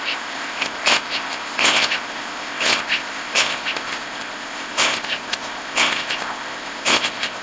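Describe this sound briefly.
Ferrocerium rod (fire steel) struck with a scraper to throw sparks onto feather-stick shavings.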